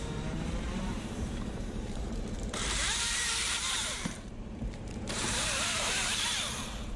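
Chainsaw running at low throttle for about three seconds, then opened up to full throttle twice as it cuts through a loblolly pine limb, easing off briefly about four and a half seconds in.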